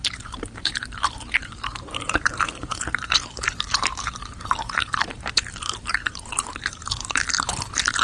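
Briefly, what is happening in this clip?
Close-up chewing of sugar-coated Fini sour gummy candies into a binaural microphone: sticky, wet mouth sounds with many quick smacks and clicks.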